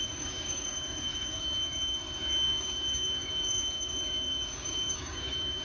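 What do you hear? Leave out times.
Boeing 747 jet engines running, a steady rumble with a constant high-pitched turbine whine over it.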